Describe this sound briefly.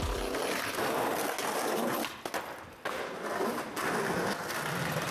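Skateboard wheels rolling over concrete paving, with several sharp clacks of the board.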